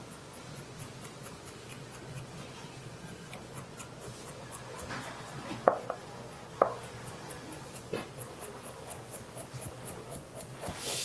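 Chef's knife slicing carrots on a plastic cutting board: a steady run of light knife taps, about three a second, with a few louder knocks in the middle. A brief hiss near the end.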